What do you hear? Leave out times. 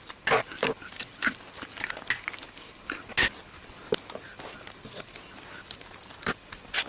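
Side cutters snipping the dry twig bristles of a broom head: short, sharp snips at irregular intervals, some fifteen to twenty in all.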